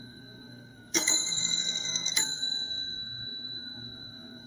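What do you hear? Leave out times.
Mechanikai Művek CB24 rotary-dial telephone's two mechanical bells ringing.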